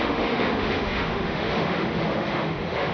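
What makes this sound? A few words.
jet airliner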